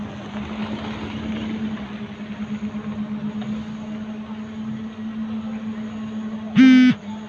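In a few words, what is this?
traffic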